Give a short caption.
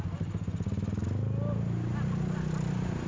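Motorcycle and scooter engines running close by as several bikes pass, each carrying two riders up a steep uphill bend, with voices in the background.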